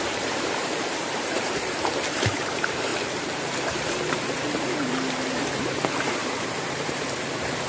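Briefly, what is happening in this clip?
Steady rush of flowing stream water, with a few light knocks.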